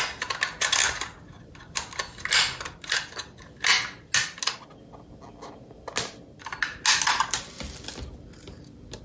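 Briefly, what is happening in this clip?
Handheld embossing label maker being worked by hand: irregular plastic clicks and snaps from its letter dial and squeeze handle, some in quick runs.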